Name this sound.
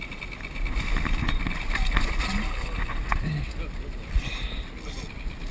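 fish splashing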